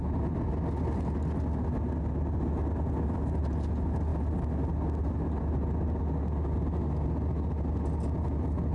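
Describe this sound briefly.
Airliner cabin noise in cruise flight: the steady, loud drone of the jet engines and rushing air, heaviest in the deep bass and unchanging throughout.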